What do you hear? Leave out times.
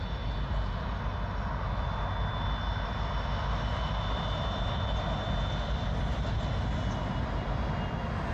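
Distant diesel-hauled freight train approaching, a steady low rumble of locomotives and wheels on the rail.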